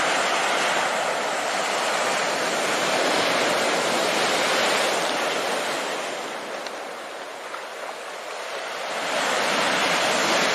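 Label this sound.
ocean waves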